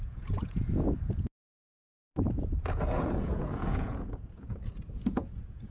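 Wind buffeting the microphone on an open kayak, broken by a short gap of total silence. After the gap comes about a second and a half of rushing hiss that fades away, then a few light knocks.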